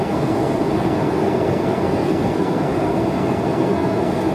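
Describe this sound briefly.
Steady airliner cabin noise heard from a window seat: the even rush of the jet engines and airflow, unchanging throughout, as the plane descends toward landing.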